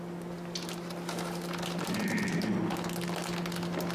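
Rapid, irregular clicks and crinkling rustle, starting about a second in, over a steady low electrical hum.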